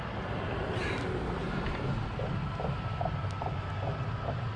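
Steady low rumble of wind on the microphone mixed with road traffic noise.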